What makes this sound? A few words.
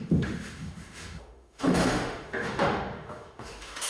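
angle grinder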